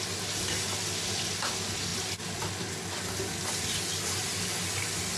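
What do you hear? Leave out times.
Pork steaks frying in a shallow pan of sauce, sizzling steadily over a low hum. A few sharp clicks come from the metal tongs touching the pan as the steaks are turned and lifted out.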